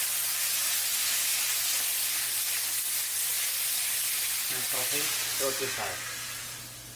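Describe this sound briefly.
Sliced mushrooms and green onions sizzling in a hot wok as they are stir-fried, a steady hiss.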